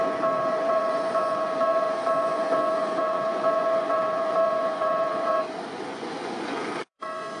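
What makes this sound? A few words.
crossing bell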